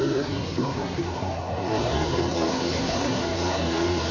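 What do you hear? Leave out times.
Multi-engine pulling tractor with Allison V12 aircraft engines idling with a steady deep rumble.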